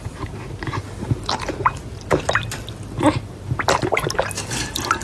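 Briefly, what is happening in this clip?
Dog lapping and slurping water from a plastic bowl: irregular wet clicks and small splashes.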